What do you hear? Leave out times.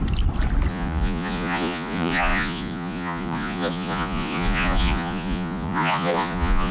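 Kayak paddle strokes in calm water.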